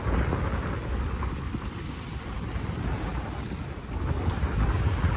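Wind buffeting the microphone over the rush of water along the hull of a sailing yacht under way. The wind rumble eases a little midway and picks up again about four seconds in.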